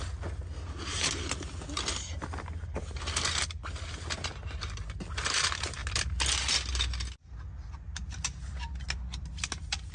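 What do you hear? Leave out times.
Small hard objects clinking, jangling and scraping as they are handled, in short irregular bursts.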